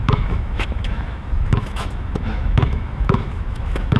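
A basketball being dribbled on a hard court: five sharp bounces at uneven intervals.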